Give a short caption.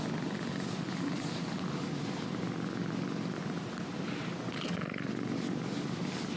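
Domestic cat purring faintly and steadily while its fur is stroked.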